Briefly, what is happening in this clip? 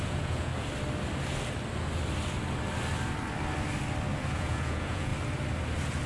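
Speedboat engine running steadily under way, a low drone, with wind on the microphone and water rushing past the hull.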